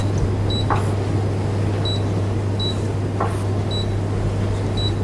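Touch controls of a glass-top cooktop beeping as the burner is switched on and turned up: about six short, high beeps at uneven intervals, over a steady low hum.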